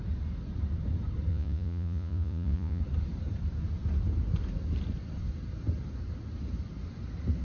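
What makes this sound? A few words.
car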